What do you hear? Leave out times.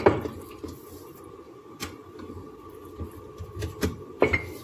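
Rolling pin clacking and knocking against a hard countertop while dough is rolled out flat.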